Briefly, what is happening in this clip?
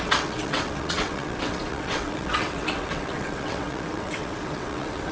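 Chopsticks and tableware clicking against bowls and the stew pot during a meal, a dozen or so light, irregular clicks over a steady low background hum.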